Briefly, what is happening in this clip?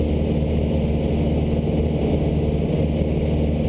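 Cessna 152's four-cylinder Lycoming engine and propeller droning steadily in flight, at an unchanging pitch, heard from inside the cockpit.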